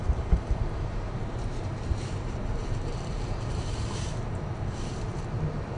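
Steady low rumble inside an enclosed Ferris wheel gondola as the wheel turns, with no distinct events.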